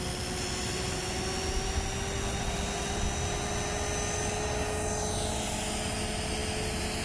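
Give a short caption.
Electric Blade 450 RC helicopter's motor and rotor.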